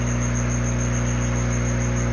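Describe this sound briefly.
A steady low hum.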